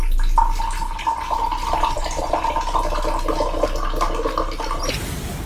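Water poured from a bottle into a drinking glass: a steady thin trickling stream that stops abruptly about four and a half seconds in.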